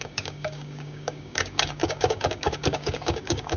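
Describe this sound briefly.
Small wire whisk beating egg-and-flour batter in a glass bowl.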